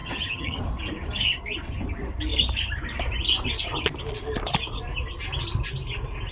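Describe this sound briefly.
Pine grosbeaks chirping and calling, many short high calls overlapping, with a few quick trills.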